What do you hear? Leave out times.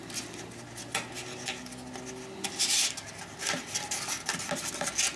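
Light handling sounds as a toy biplane's foam wings and plastic struts are fitted together.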